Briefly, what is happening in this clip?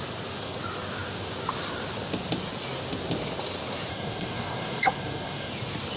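Dry-erase marker writing on a small whiteboard: faint scratches and light ticks over quiet background.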